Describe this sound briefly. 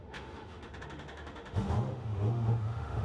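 Hennessey Venom GT's twin-turbo V8 starting: the starter cranks briefly.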